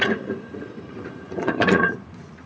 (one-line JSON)
{"title": "Nida, Lithuania - Near a Antique Water Pump", "date": "2016-07-30 17:43:00", "description": "Recordist: Raimonda Diskaitė\nDescription: Interacting with the antique water pump exhibit. Mechanical, harsh sounds. Recorded with ZOOM H2N Handy Recorder.", "latitude": "55.30", "longitude": "21.00", "altitude": "4", "timezone": "Europe/Vilnius"}